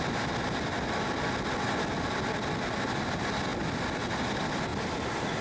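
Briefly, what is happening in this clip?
Steady running noise of a train in motion, heard from on board.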